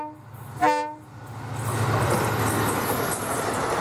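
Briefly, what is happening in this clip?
WDP4D diesel locomotive's multi-tone air horn.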